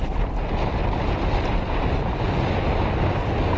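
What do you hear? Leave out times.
Strong wind buffeting the microphone over the steady rush of choppy sea waves around a kayak.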